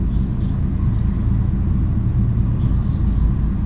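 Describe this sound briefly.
Diesel engine of a Hino KC-HU2PMCE city bus running with a steady low rumble.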